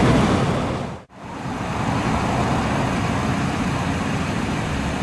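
Audi A5's 2.0-litre turbocharged four-cylinder engine idling steadily, heard from in front of the car, with outdoor background noise. The sound drops out abruptly about a second in and resumes a little quieter.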